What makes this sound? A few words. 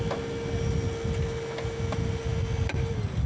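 motor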